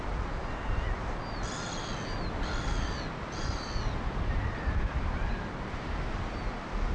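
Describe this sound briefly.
Surf breaking and washing over a rocky shore.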